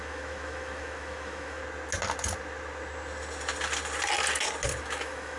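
Brass 6mm ARC rifle cases clinking as they drop through the case feeder's tube into the annealer and fall out onto the brass pile. There is a short metallic clatter just under two seconds in and a longer, louder one from about three seconds in, over the steady hum of the running machines.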